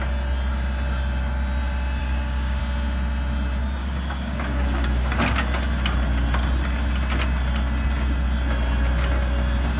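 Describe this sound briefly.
Komatsu PC100-5 crawler excavator's diesel engine running steadily under work.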